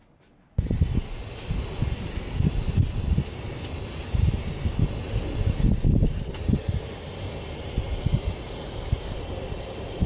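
Iwata airbrush spraying paint: a steady hiss of compressed air that starts abruptly about half a second in and cuts off near the end, with scattered low thumps underneath.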